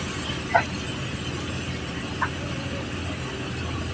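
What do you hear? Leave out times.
Sawmill running steadily with a low hum, its saw blade cutting through a hardwood log.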